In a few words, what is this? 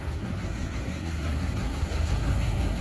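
freight train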